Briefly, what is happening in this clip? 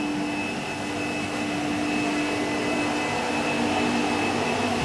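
Circular knitting machines running: a steady mechanical hum with a few thin, high whining tones, growing gradually louder.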